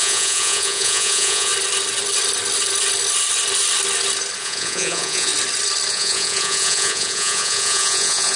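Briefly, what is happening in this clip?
Friction stir welding machine running: a steady motor hum and whine under the rotating tool grinding and rubbing against aluminium plate.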